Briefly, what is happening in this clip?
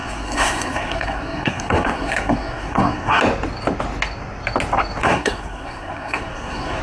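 Small plastic push-pin retainer tabs on a Jeep Wrangler JK grille being pried and pulled out one after another: irregular sharp plastic clicks and snaps with handling rustle between them.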